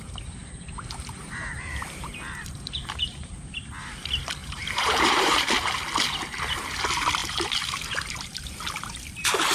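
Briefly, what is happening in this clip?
A cast net worked in shallow water.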